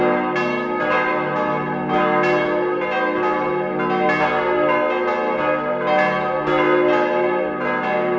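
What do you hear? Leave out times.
Swinging church bells, cast in 1949 by Petit & Gebr. Edelbrock, struck by their clappers in a peal.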